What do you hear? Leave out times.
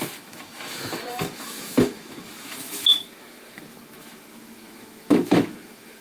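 Handling noise: scattered knocks and rustles.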